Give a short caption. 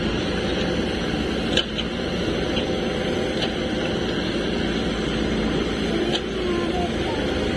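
JCB 3DX backhoe loader's four-cylinder diesel engine running steadily as it digs and loads, with a few sharp clicks or knocks.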